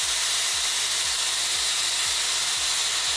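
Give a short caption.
Dyson Airwrap blowing air through its round volumizing brush on the cool-shot setting: a steady rush of air with a faint high whine.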